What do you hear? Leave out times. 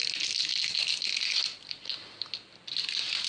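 Clear plastic wrapper of a twisted-end hard candy crinkling as it is twisted open by hand, in two spells.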